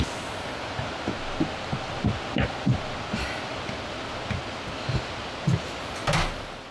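Footsteps thudding irregularly on the ground over a steady background hiss, a few steps much louder than the rest; the hiss fades out near the end.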